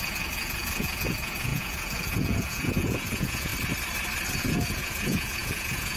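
Bus engine idling, a steady din, with several short low thumps.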